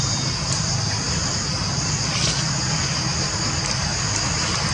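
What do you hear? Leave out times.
Steady high chirring of insects, crickets or cicadas, over a low steady hum of background noise, with a couple of sharp clicks.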